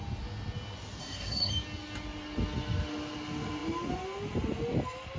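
Alstom X'Trapolis electric train pulling away from the platform. Its traction motor whine holds one pitch, then rises steadily from about three and a half seconds in as it accelerates, over repeated low knocks of the wheels running over the track.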